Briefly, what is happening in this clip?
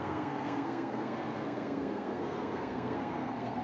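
Sport trucks running laps on a short oval track, their engines running hard in a steady, overlapping drone whose pitch wavers as the trucks pass.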